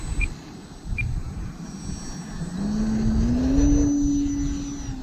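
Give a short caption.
Brushless electric motor and propeller of an E-flite Leader 480 RC plane throttling up for takeoff.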